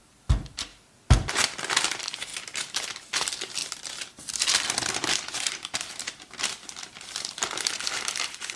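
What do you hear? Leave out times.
Baking paper crinkling and rustling as it is folded around a block of butter and worked flat with a rolling pin.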